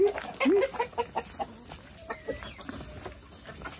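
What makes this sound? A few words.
chicken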